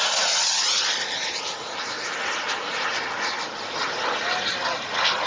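A 14 kg-thrust JetCat turbine in a radio-controlled Top-RC Odyssey jet flying a fast, low pass: a loud rushing whine that drops in pitch as it goes by, then eases back to a fainter rush about half a second in as the jet moves away.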